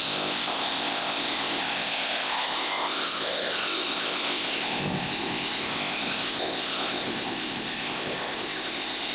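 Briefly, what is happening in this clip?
Parkside PHDS 110 A1 Silent pressure washer running: a steady motor-pump hum under the hiss of its water jet spraying onto a car.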